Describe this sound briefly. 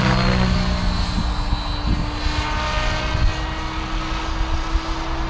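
Mikado Logo 700 electric radio-controlled helicopter in flight: its rotor and motor whine sweeps up and down in pitch as it passes back and forth.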